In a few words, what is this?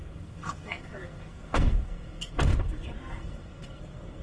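car door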